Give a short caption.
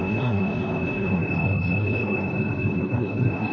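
A steady high-pitched tone sounds throughout over a dense background murmur.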